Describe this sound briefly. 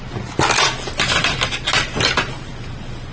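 Hands opening a toy car's plastic blister pack on its cardboard backing card: irregular crackling and clicking of the plastic and card, with brief pauses.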